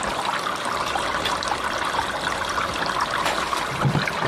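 Kitchen faucet running in a steady stream into a plastic basin of water while raw shrimp are rinsed by hand, with light splashing. A short thump about three and a half seconds in.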